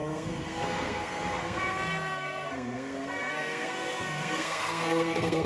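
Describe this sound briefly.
Rally car engines revving hard through a hairpin, the pitch climbing through the gears and falling on braking and downshifts.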